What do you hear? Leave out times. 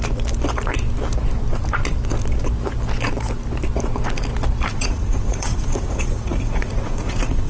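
Close-miked chewing and biting of a chicken wrap: irregular crunches and wet mouth clicks.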